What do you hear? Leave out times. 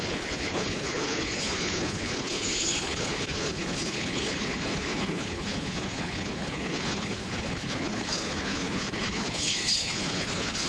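Freight train of boxcars and covered hoppers rolling past at close range, a steady rumble and clatter of steel wheels on the rails.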